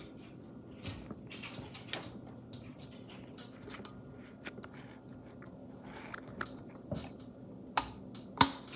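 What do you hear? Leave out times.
Hands working an unwired Littleton ceiling fan.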